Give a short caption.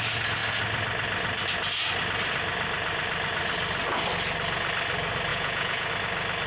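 John Deere 3033R compact tractor's three-cylinder diesel engine running steadily.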